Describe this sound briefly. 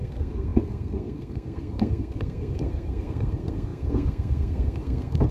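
Diesel engine of a Class 31 locomotive running with a steady low rumble, with wind buffeting the microphone and a few light clicks.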